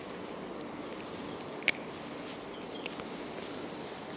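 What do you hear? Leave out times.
Steady outdoor background noise, with a few small clicks.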